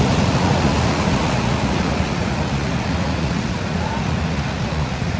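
Heavy ocean surf breaking and washing ashore, a steady rushing noise, with wind buffeting the microphone.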